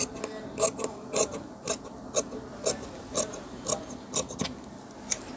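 Large tailor's shears with red handles snipping through blouse fabric: a quiet, regular series of short snips, about two a second.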